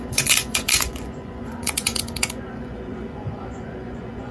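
Resin 3D-print supports snapping off a printed 1/24 scale car chassis by hand: a quick run of sharp, crisp cracks, then a second, shorter cluster about two seconds in.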